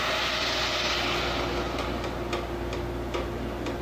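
Heavy whipping cream pouring from a carton into a pan: a soft hiss that fades away over the first two seconds or so, then a few faint ticks.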